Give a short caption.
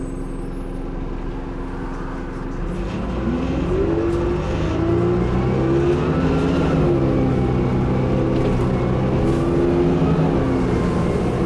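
Dennis Dart SLF bus engine heard from inside the passenger saloon.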